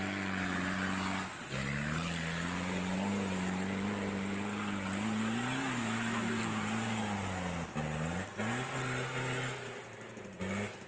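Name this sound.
vehicle engine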